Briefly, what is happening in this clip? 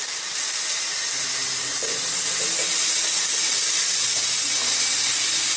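Cubes of pork neck sizzling as they are searched into a hot kazan, a few at a time.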